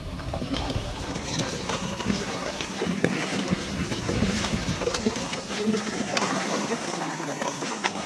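Small lake waves lapping and splashing against shoreline rocks, with many small irregular splashes.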